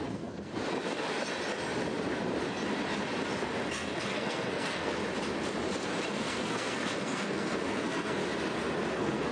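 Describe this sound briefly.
Freight cars of a long freight train rolling past close by, a steady loud rumble with wheels clattering over the rail joints.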